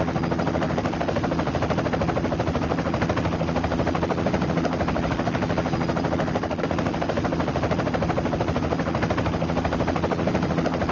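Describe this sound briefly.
Helicopter rotor and engine noise: a steady, very fast rotor chop over a constant low engine hum.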